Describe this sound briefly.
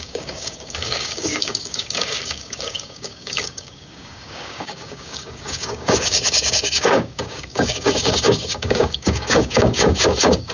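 A few sharp knocks and clicks of parts set down on a workbench.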